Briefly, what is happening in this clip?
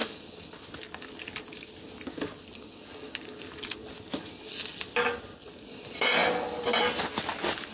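Plastic slotted spoon stirring soup in a stainless steel pot, knocking and clinking against the pot now and then.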